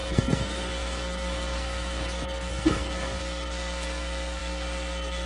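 Steady electrical mains hum in the microphone feed, faint, with a brief faint sound about two and a half seconds in; it cuts off suddenly near the end.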